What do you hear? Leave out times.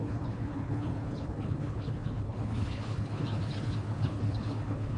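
Outdoor ambience: many short, faint bird chirps over a steady low hum.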